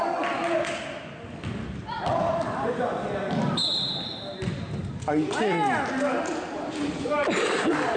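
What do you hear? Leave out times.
Basketball bouncing on a hardwood gym floor, under the voices and shouts of spectators.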